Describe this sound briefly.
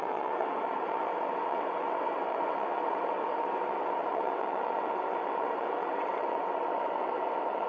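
Volvo FE kerbsider recycling lorry's hydraulic bin lift running with the engine, a steady mechanical whine as it raises two wheelie bins up the side of the body.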